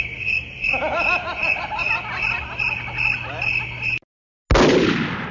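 A high beeping tone pulsing about two and a half times a second, with wavering chirpy sounds over it, cuts off abruptly. Half a second later a single loud bang rings out and dies away over about two seconds.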